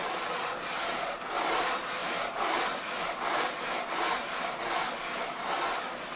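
Felt chalkboard eraser rubbing back and forth across a blackboard: about a dozen scrubbing strokes, roughly two a second, fading out near the end.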